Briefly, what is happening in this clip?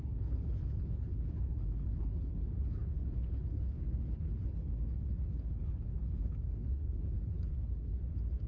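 Airbus jet airliner landing, heard inside the cabin.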